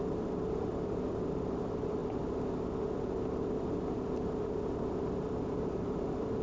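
Steady machine hum with a constant mid-pitched tone inside a car, and two faint clicks about one and a half and four seconds in as the scan tool's buttons are pressed.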